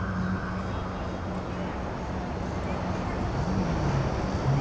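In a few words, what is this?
siren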